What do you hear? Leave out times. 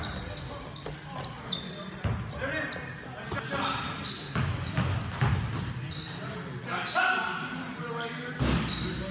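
Pickup basketball game in a gym: a basketball bouncing on the court in irregular knocks, players' footsteps and shouted voices, all echoing in the large hall.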